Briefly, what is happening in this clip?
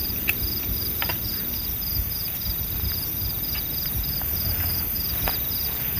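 Night insects, crickets among them, chirping in a rapid, even pulsed rhythm over a steady high-pitched drone, with scattered sharp clicks and a low rumble.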